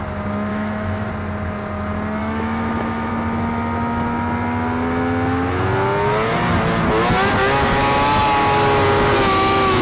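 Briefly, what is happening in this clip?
Yamaha snowmobile engine running hard at speed, its pitch sagging and recovering several times as the throttle eases and opens again.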